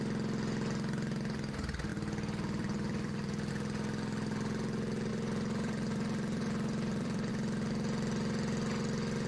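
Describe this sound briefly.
Old garden tractor's single-cylinder Kohler engine running steadily at idle.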